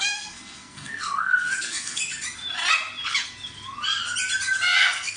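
Many caged pet birds calling at once: harsh, rasping calls and chirps overlapping, with two long gliding whistles, one about a second in and one near four seconds.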